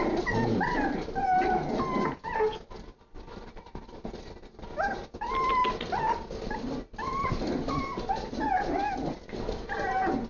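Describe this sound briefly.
A litter of Jack Russell Terrier puppies whining and yipping in short high calls throughout.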